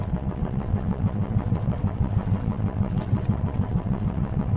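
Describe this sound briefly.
Small outrigger boat's engine running steadily, a fast, even pulsing beat.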